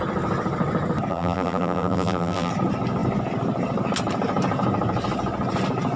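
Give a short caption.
Fishing boat's engine running steadily with a dense low pulsing throb.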